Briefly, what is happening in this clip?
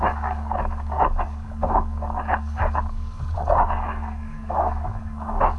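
Paddle strokes and water splashing against an inflatable paddleboard in quick irregular bursts, over a steady low hum.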